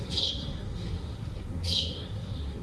Morning ambience on the center of a small village, a very quiet morning.
Ars-en-Ré, France, 21 May 2018, 08:05